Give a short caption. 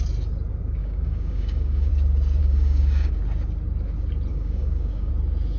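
Low steady rumble of a car engine idling, heard inside the cabin, with a few faint clicks.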